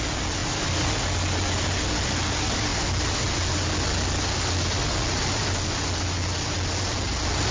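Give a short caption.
A river cruise ship's engines and propellers running under way with a steady low rumble, over the rushing hiss of the churning wake.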